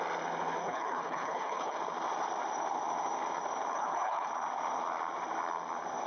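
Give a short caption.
Bell 206B-3 JetRanger III helicopter in flight close by, its turbine engine and two-blade rotor running loud and steady.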